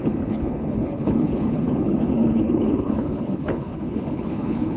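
Miniature railway train running along its track, a steady rumble of the moving train heard from on board, with one sharp click about three and a half seconds in.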